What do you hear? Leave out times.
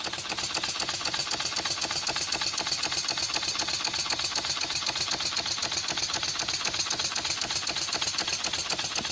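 Titan horizontal steam engine running steadily, with a rapid, even beat of exhaust and moving parts over a hiss of steam.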